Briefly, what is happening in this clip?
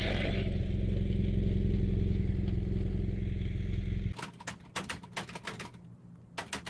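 Motorcycle engine running steadily.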